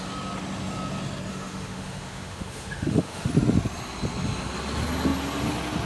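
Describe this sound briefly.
Automated side-loader garbage truck running, its engine rising and falling in pitch as it works.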